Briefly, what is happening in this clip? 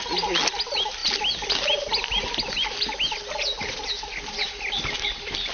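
Outdoor field sound.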